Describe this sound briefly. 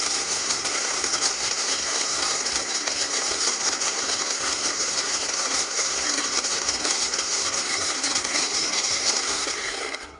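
Countertop kitchen blender running steadily at one speed with a steady hum, a gritty, sandy mixture rattling around its plastic jar.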